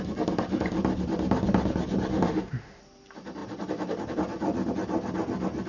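Black crayon scribbled across paper in quick short strokes, a dense scratchy rubbing. It stops for a moment about three seconds in, then carries on.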